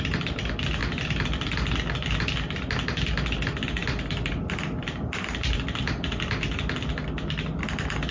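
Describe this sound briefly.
Continuous fast typing on a Jalter aluminium top-mount mechanical keyboard fitted with Cherry MX Hyperglide Black linear switches: a dense stream of key strokes, broken by a few short pauses.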